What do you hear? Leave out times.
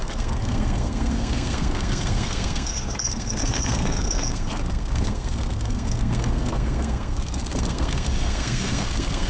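Suzuki Jimny Sierra driving on a rough dirt forest road: steady engine and tyre rumble with frequent knocks and rattles from the bumpy surface.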